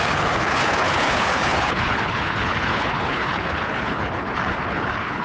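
Steady hiss of road and wind noise inside a moving car at highway speed. It drops slightly and becomes duller about two seconds in.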